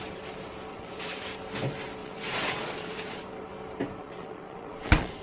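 Small refrigerator door opened and leftover cabbage rustled into it, with a few light knocks, then the door shut with a sharp thump about four and a half seconds in. A steady low hum runs underneath.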